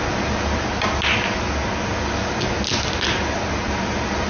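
Snooker balls clicking on the table: several sharp knocks of cue tip on cue ball and ball striking ball, two close together about a second in and another cluster about three seconds in, over a steady low arena hum.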